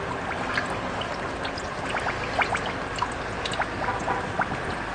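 Coolant trickling and gurgling in the charge air cooler loop's fill opening, with scattered small pops and drips of air bubbles: air is still being bled out of the coolant circuit.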